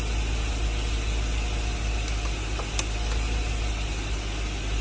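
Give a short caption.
Steady running noise inside a Toyota 4Runner's cabin: the engine idling with the climate-control fan blowing, plus a couple of faint clicks from dash buttons being pressed.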